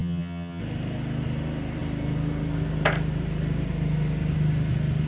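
Steady low machine hum, with a single sharp click about three seconds in as a bolt for the engine stand's wheel is handled.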